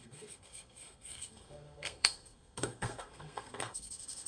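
Sharp plastic clicks of a watercolour marker being taken up and uncapped, then the marker's tip rubbing and scratching across paper in quick strokes.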